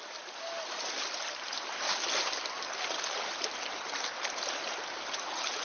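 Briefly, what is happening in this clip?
Shallow river current rushing and gurgling close to the microphone.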